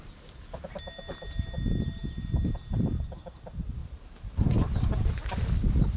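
Chickens clucking, over loud low rumbling thumps that are heaviest in the second half. A metallic ring starts about half a second in and slowly fades.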